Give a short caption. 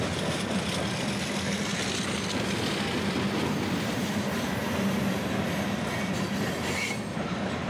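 Steady rolling noise of a long freight train of covered hopper cars passing close by: steel wheels running over the rails.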